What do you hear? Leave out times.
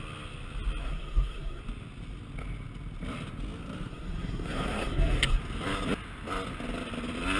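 KTM 200 EXC two-stroke dirt bike engine revving up and down over and over as the rider works the throttle and gears along a trail.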